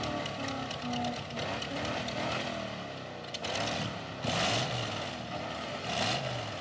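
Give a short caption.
Rat rod engine revving hard and repeatedly, pitch rising and falling, being blipped to shoot flame from its exhaust.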